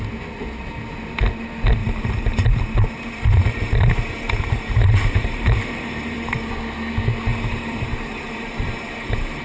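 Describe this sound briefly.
Helmet-camera microphone picking up the low thuds and rumble of a downhill mountain bike on the move, with wind on the microphone.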